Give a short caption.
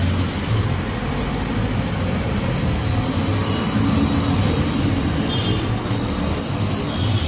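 Busy road traffic: steady engine noise of passing cars and trucks.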